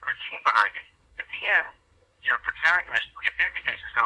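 Speech only: a voice talking over a telephone line, thin and narrow in tone, with short pauses.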